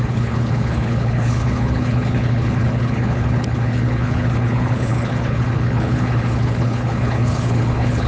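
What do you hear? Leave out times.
Steady low hum of an idling engine.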